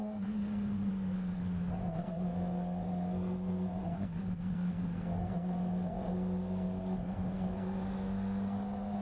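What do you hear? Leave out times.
Racing Hillman Imp's 1150cc rear-mounted four-cylinder engine running hard at racing revs, heard from inside the cabin.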